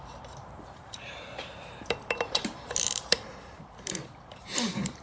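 A few scattered light metal clicks and clinks, most of them in the middle, from a screw-type valve spring compressor being handled on a valve spring of a Toyota 22RE cylinder head.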